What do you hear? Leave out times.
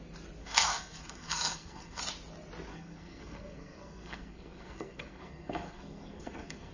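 Close-up eating.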